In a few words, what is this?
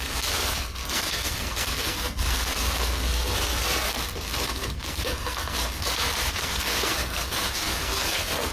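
plastic bag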